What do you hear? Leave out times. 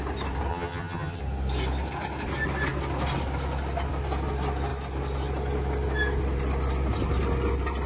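Heavy diesel earthmoving machinery running steadily: a low engine drone with many small clanks and squeaks over it.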